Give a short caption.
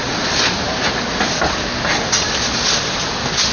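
Metal bench scraper chopping through dough and knocking on a wooden board.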